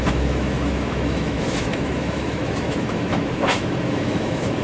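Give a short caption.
Airbus A321 passenger cabin at the stand: a steady low hum with a few scattered clicks and knocks.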